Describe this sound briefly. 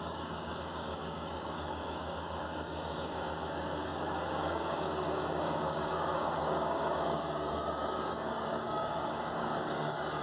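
Kubota B7800 compact tractor's diesel engine running steadily under load, with its 72-inch belly-mounted mower deck engaged and cutting tall grass.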